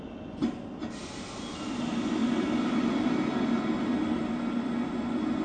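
A 113-series electric train standing at the platform while it is readied for departure. A sharp click comes about half a second in. Then a steady hissing rumble from its onboard equipment builds up from about a second in and holds.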